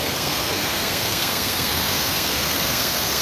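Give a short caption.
Water pouring over a small concrete dam spillway: a steady rushing roar of falling water.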